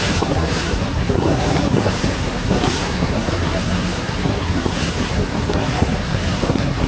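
A boat's outboard engine running steadily under way, a constant low hum, with wind buffeting the microphone and the wake's water rushing behind the hull.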